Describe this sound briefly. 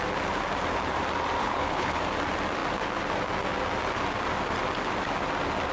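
Rain falling on a tent roof, heard from inside the tent: a steady hiss, with a few single drops ticking out now and then.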